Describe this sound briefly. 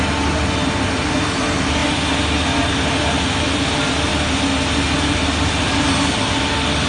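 Five-axis CNC wood router running.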